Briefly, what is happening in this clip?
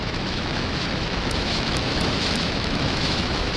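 Steady wind rush buffeting the microphone of a camera mounted under the wing of a model Cessna Corvalis in flight, with no distinct motor tone.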